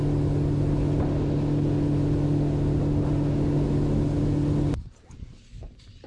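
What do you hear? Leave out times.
Outboard motor of a fishing skiff running steadily at speed, a loud even drone with rushing wind and water.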